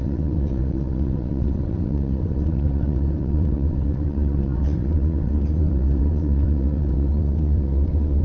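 Airliner cabin noise on the approach to landing: a steady, dense low rumble of engines and airflow, with a deeper drone building from about three and a half seconds in.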